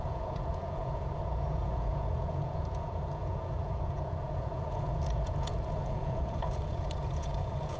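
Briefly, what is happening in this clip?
Steady rumble of a bicycle rolling over pavement, tyre and wind noise picked up by a GoPro mounted on the handlebars, with a few sharp clicks and rattles scattered through it.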